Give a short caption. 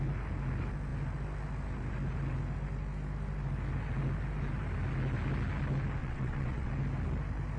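Steady rushing wind noise on an outdoor webcam microphone, with a constant low hum beneath it.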